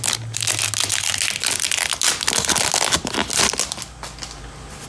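Foil wrapper of an Upper Deck hockey card pack crinkling and tearing as it is pulled open by hand, stopping about four seconds in.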